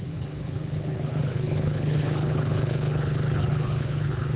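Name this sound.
vehicle engine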